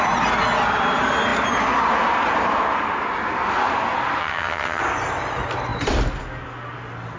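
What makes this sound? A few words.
traffic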